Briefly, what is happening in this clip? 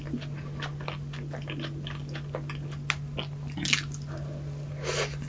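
Close-miked chewing and wet mouth clicks of a person eating whipped cream and donut.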